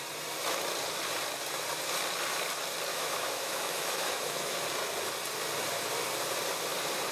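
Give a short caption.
Truck-mounted wood chipper running hard while its crane feeds it branches and logs, chewing the wood and blowing chips out of its discharge spout: a steady, dense grinding and rushing noise with a few brief dips.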